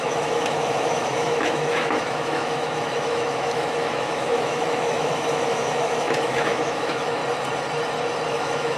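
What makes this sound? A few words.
coffee roaster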